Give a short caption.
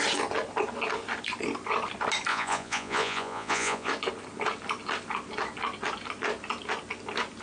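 Close-miked chewing of crunchy radish kimchi.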